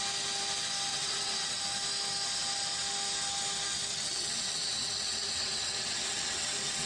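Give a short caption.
CNC router's spindle motor running steadily as it machines an MDF part on a vacuum fixture, with the vacuum running.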